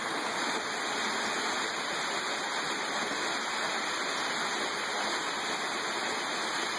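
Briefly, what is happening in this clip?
Hailstorm: hail and rain pelting down hard, a dense steady hiss that does not let up.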